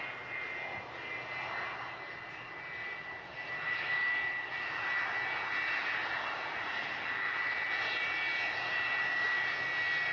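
Twin rear-mounted Pratt & Whitney JT8D turbofans of an MD-81 airliner running at low thrust as it rolls along the runway after landing. A steady high whine sits over a roar, and it grows louder about three and a half seconds in.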